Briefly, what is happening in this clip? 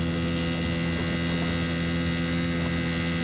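Outboard motor running at a steady cruising speed, pushing a small boat along a river, with the water rushing along the hull. Its pitch and level hold even.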